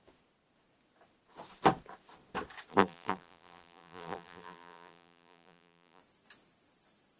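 Knocks and thumps from a green plastic tub as a person climbs into it: two loud knocks a little over one and a half seconds in and about a second later, with several fainter bumps around them.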